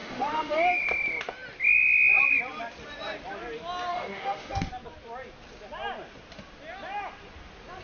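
Two blasts of an umpire's whistle about a second in, the second one longer, over indistinct shouting from players and spectators. A dull thump comes near the middle.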